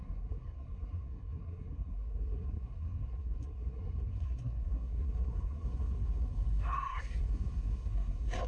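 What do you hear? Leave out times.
Wind rushing and buffeting through the open windows of a moving Chevrolet Suburban, over steady low road rumble.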